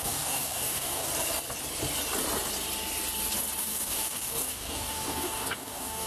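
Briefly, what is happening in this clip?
Water running from a handheld shower head onto the plastic walls of an RV shower stall: a steady rush with a low hum under it.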